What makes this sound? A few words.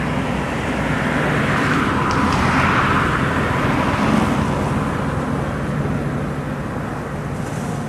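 engine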